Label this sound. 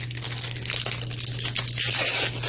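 card packs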